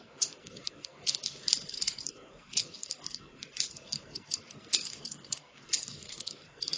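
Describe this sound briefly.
Metal pizza wheel cutter slicing rolled-out dough on a silicone mat.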